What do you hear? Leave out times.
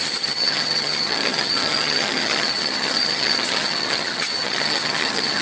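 Biscuit packing line running: steady clattering machinery noise from the chain conveyors and tray transfer, with a constant high-pitched whine.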